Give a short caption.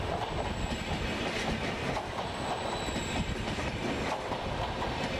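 Trenord double-deck passenger train rolling past, its wheels clattering over the rail joints with a steady rumble.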